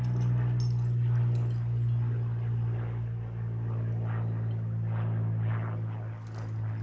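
Low, steady drone of a propeller aircraft flying over, holding one pitch throughout.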